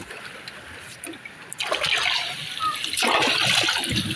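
Water splashing and sloshing at the surface as a fish net with its catch is handled by hand, in two swells, the louder one a little past the middle.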